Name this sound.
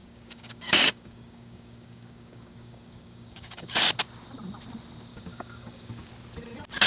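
drill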